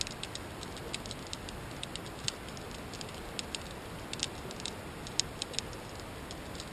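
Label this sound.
underwater clicking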